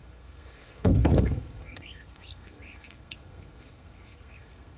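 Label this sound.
bucket handling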